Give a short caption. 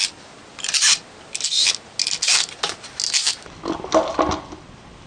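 Cordless drill-driver run in a string of short bursts, backing out the bolts that hold a throttle body to the intake manifold.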